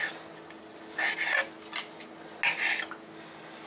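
Knife slicing through a grilled New York strip steak on a wooden cutting board: short scraping strokes near the start and about one and a half seconds in, then a sharp click about two and a half seconds in followed by more scraping.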